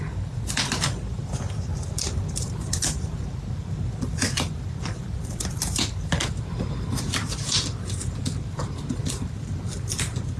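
Hands handling card stock, ribbon and foam adhesive dimensionals on a craft desk: scattered light clicks and taps of fingernails and paper, irregular, with one sharper tap about seven and a half seconds in.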